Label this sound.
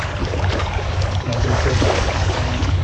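waves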